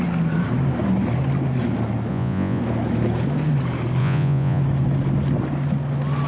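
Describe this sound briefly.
Sailboat's inboard engine running under way, a steady low drone that shifts slightly in pitch a few times, with wind and rushing water around the hull.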